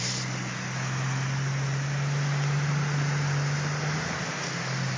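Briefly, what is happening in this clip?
Jeep Cherokee engine pulling steadily as it fords a creek, over the constant rush and splash of water thrown up by the tyres.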